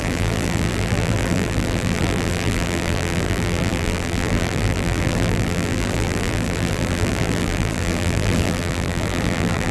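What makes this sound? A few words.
spillway water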